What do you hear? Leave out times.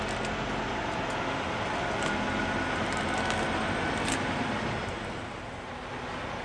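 Steady rumble of diesel truck engines running close by.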